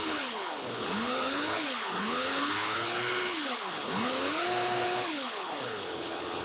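Small gas chainsaw faintly revving up and dropping back about three times as it cuts into the wood, then easing back toward idle near the end.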